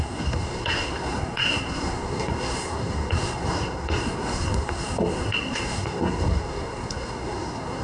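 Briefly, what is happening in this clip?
Wooden rolling pin rolling out pizza dough on a floured granite countertop: faint rubbing with scattered light knocks.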